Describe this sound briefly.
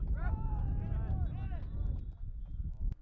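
Wind buffeting the camera microphone in a loud low rumble.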